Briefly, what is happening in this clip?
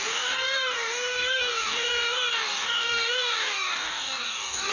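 Electric hand planer running over a plank, its motor whine dipping and recovering again and again as the blades bite and clear.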